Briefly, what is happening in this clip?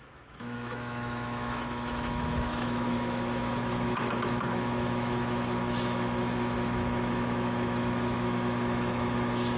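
Microwave oven running with a steady electrical hum from its magnetron and high-voltage transformer, heating normally with a freshly fitted mica waveguide cover.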